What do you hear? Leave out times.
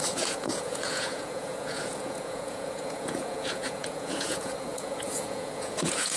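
Wax paper crinkling and small clicks and taps as a collage card clipped with wooden clothes pegs is handled and moved on it.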